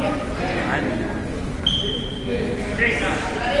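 Indistinct voices of players and spectators echoing in a school gymnasium. About two seconds in there is one brief, thin, high-pitched tone.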